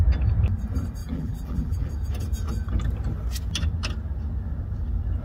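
Scattered faint clicks and light taps of the sway bar and its bracket hardware being handled into place, a few sharper ones about three and a half seconds in, over a low background rumble.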